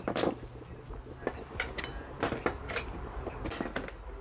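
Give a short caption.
Hammer blows on a drift knocking the kingpin out of a Citroën 2CV front suspension arm.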